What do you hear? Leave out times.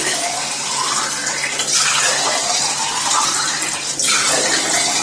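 Warm tap water running steadily through a plastic hose, filling the water bath of a Jobo CPE2 film processor.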